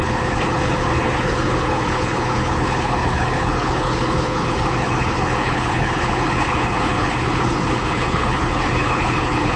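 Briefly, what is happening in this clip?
Heavy work-truck engine running steadily.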